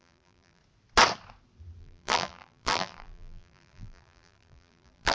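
Pistol shots fired during a course of fire. A single shot comes about a second in, then two shots about half a second apart, then a quick string of three shots about a third of a second apart near the end, each with a brief ringing echo.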